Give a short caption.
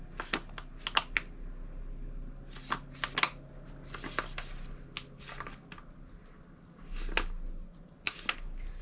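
Plastic pouch of Muc-Off tubeless sealant being squeezed by hand to empty it through the tyre valve, crinkling in many irregular crackles.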